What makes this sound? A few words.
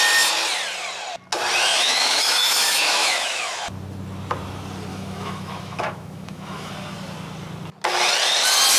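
miter saw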